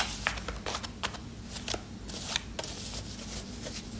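A deck of MAC (metaphorical associative) cards being shuffled by hand: a quiet run of quick card flicks and slaps, loudest in the first second and thinning out near the end.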